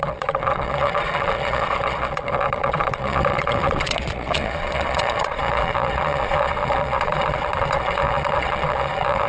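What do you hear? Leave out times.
Wind and tyre noise from a touring bicycle rolling along a paved highway, with the handlebar-mounted camera rattling faintly.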